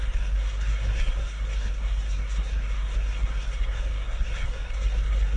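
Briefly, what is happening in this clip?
Go-kart running along a dirt road, heard from a camera mounted on the kart, with a heavy low rumble.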